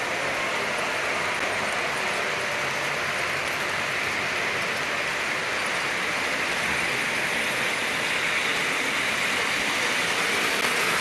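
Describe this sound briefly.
Three-rail O-gauge model trains running on layout track: a steady rolling whir and hiss of wheels on rail, with no clear tone.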